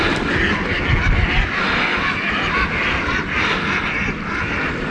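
Geese honking over and over in short calls, over a steady hiss of wind and moving water.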